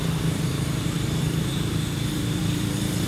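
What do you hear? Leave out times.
A steady engine-like drone.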